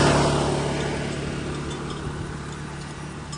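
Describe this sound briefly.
A motor vehicle passing by.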